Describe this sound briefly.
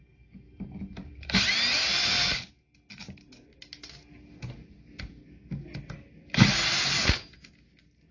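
Cordless drill-driver backing out Phillips screws from the cover of an electric fan motor.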